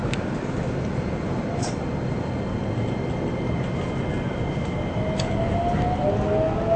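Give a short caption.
Running noise inside a Keikyu New 1000 series train.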